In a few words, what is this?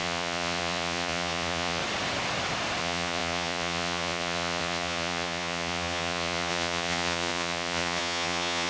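waterfall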